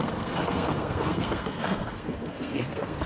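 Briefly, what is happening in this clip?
Water splashing and rushing around a surfski as it is paddled at sea, with irregular splashes and wind noise on the microphone.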